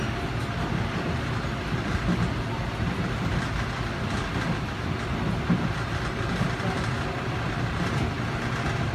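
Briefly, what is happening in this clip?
Inside a Korail 3000-series electric train car in motion: a steady rumble of wheels and running gear with clickety-clack over the rail joints.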